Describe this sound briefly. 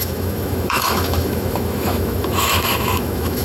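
Measuring spoon clicking and scraping against a tub of baking powder and a glass measuring cup of flour as a teaspoon is scooped and tipped in.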